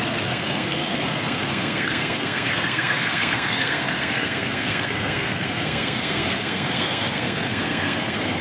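Steady street traffic: auto-rickshaw, motorcycle and car engines running, and tyres swishing through standing floodwater.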